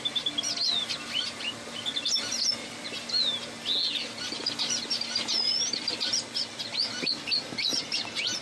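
A mixed flock of aviary finches and canaries chirping and calling continuously, many short, quick, high notes overlapping one another. A faint low steady hum lies underneath and stops about seven and a half seconds in.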